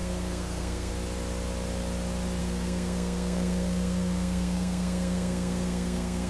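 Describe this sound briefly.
Steady electrical hum with hiss, slowly swelling and fading a little in level.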